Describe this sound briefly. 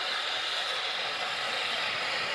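Southern Railway Q class 0-6-0 steam locomotive No. 30541 moving slowly, with a steady hiss of steam and no clear exhaust beat.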